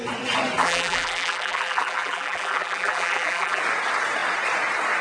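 An audience applauding steadily, the clapping swelling in about a second in.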